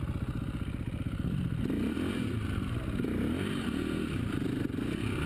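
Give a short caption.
Enduro dirt bike engine running under load on a rocky uphill trail, its revs rising and falling continuously as the rider works the throttle.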